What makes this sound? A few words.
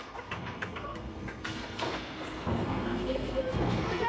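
hockey stick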